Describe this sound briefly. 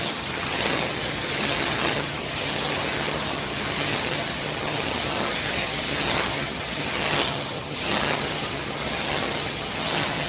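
Sea water rushing and breaking into foam alongside a moving ship, with wind buffeting the microphone, in irregular surges.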